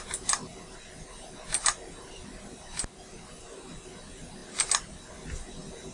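Computer mouse clicking a few times, short sharp clicks spaced out over several seconds, some in quick pairs.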